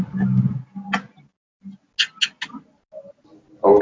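Computer mouse clicks: a single sharp click about a second in, then a quick run of three, over faint low background noise from a call microphone.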